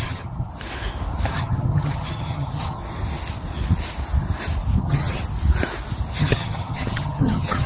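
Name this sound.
footsteps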